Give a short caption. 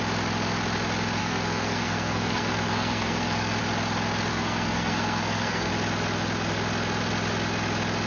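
Briggs & Stratton 22 hp overhead-valve V-twin lawn tractor engine running steadily, with a spark plug wire pulled off so one cylinder is dead.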